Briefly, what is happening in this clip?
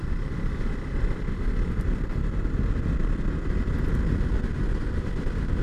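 A motorcycle being ridden on the road, with a steady rush of engine and road noise.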